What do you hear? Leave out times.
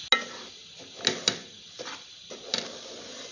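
Wooden spatula scraping and knocking against a steel pan while semolina is stirred and roasted in ghee: a few short, irregular clicks and scrapes.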